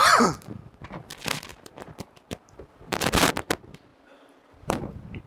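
A person coughing and clearing the throat, loudest just after the start and again about two and a half seconds in, with small clicks and knocks in between.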